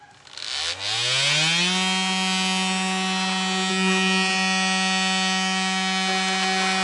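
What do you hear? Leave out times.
Bosch GSS 18V-LI cordless orbital sander run with no load.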